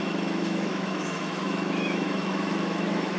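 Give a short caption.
Steady low mechanical drone, like a motor running without change, with scattered short high chirps over it.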